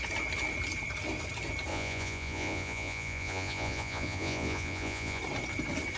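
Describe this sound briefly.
Young pigs crowded at a feeder eating, their chewing and rooting in dry feed making many small irregular crunching clicks, with a steady high whine behind.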